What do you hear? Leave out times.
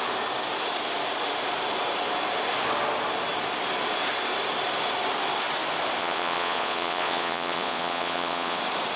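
Steady din of meatball production-line machinery: motor-driven stainless mesh conveyors and a spiral conveyor running continuously, with a few steady whining tones over the mechanical rumble.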